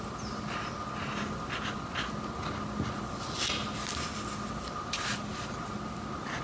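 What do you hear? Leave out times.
Paintbrush bristles scrubbing black fabric paint into stretched cotton cloth: faint, repeated scratchy strokes, with a few sharper taps, over a steady low hum.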